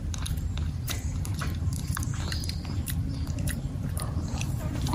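A small black pig chewing, faint scattered crunching clicks, with a slightly louder sound about five seconds in.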